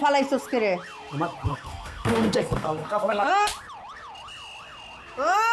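A siren-like warbling tone in the background, rising and falling quickly about three times a second. Loud voices break in over it.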